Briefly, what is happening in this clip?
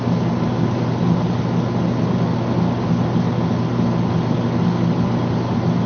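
Steady low hum under a background hiss, the even drone of a small motor or fan in a small room.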